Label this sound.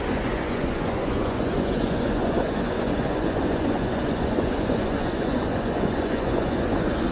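stream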